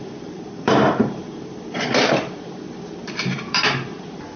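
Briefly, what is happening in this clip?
Ceramic teacups and a saucer being stacked and set down on a wooden table: about six separate clinks and knocks.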